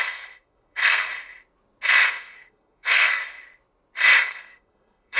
Sound effects > Objects / House appliances
Steam chuffs, poofs or dragon puffs simulated using an Acme Windmaster.